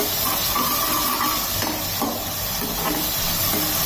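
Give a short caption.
Ground paste of coriander, green chilli and garlic sizzling in hot oil in a non-stick kadhai as it is sautéed, with a spoon stirring and scraping through it in repeated strokes.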